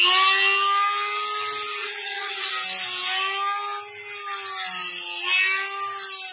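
Small rotary tool with a cutting disc spinning up to speed, then cutting into a black plastic housing. There are three passes, each adding a harsh high hiss while the motor's steady whine dips slightly under the load.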